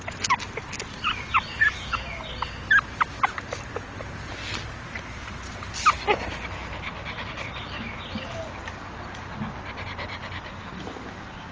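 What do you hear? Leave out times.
Newborn puppies squeaking.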